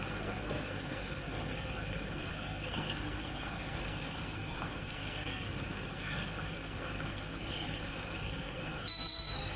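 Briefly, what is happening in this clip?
Teka induction hob beeping.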